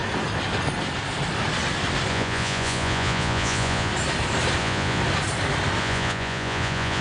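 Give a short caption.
BOXN open freight wagons rolling past close by: a steady loud rumble of steel wheels on rail, with scattered sharp clicks and clanks from the wheels and rail joints.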